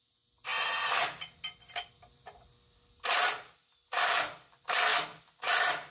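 Hand socket ratchet on a track tamper's tamping-tool bolt, clicking in a steady run of short strokes, about one and a half a second, as a loose bolt is tightened. A shorter burst of the same kind comes about half a second in, followed by a few light clicks.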